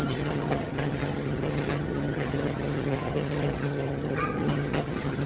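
Chichibu Railway 7500 series electric train running, heard from the cab: a steady rumble with the wheels clicking over rail joints and points, and a brief high-pitched squeak about four and a half seconds in.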